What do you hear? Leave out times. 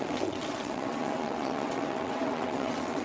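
Scania K310UB city bus under way, heard from inside the cabin: the rear-mounted diesel engine and driveline give a steady drone with a steady hum over tyre and road noise.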